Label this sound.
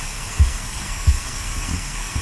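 thump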